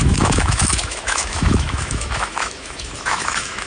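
Footsteps crunching on loose gravel: a quick run of small crunches in the first second, thinning to faint scattered clicks.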